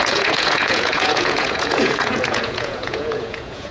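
Audience applauding, loudest at first and dying away over about three seconds.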